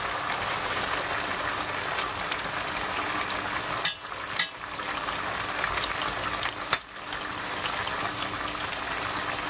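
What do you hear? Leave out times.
Rabbit adobo sauce bubbling and sizzling steadily in a cooking pot.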